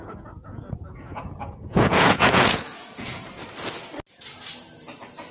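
Chickens and a rooster in a yard, with a loud burst of sharp flurrying noise about one and a half seconds in. Near the end, a stiff brush starts scrubbing a clay pot in quick, regular strokes.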